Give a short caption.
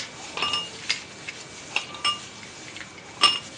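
Ice cubes dropped one at a time into a stemmed glass, clinking against the glass and each other, each clink leaving a brief ringing tone.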